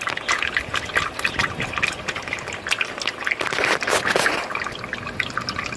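Waterless engine coolant pouring from a plastic jug into a funnel in a radiator filler neck, a quiet run of irregular gurgles and splashes that gets louder around three and a half seconds in. The cooling system is being filled with waterless coolant.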